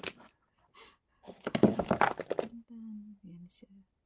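Rustling and knocking as an iPhone 13 Pro box is opened and the phone taken out, in two loud bursts, the first right at the start and the second about a second long in the middle. A drawn-out sung 'ta-dan' follows near the end.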